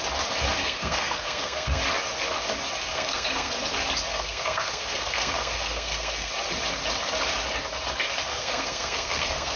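Wet, watery sound of a tomato and spice curry sauce in a pot, as it is mixed and bubbles, with a few light knocks. One sharper knock comes about one and a half seconds in.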